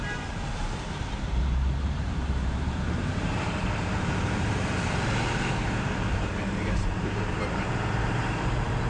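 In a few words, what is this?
car interior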